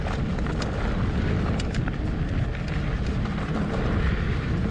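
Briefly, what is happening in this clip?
Wind rumbling on the microphone of a mountain bike ride, with the tyres running over a dirt trail and the Trek Slash 7's frame and chain rattling in many short, sharp clicks.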